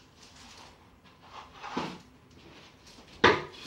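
Broom sweeping a laminate floor with soft brushing, and knocks from the broom and plastic dustpan against the floor: one about one and a half seconds in and a loud, sharp clack near the end.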